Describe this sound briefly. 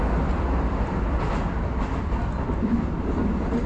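Keisei Line electric train running along the track: a steady low rumble with the wheels clicking over rail joints at irregular intervals.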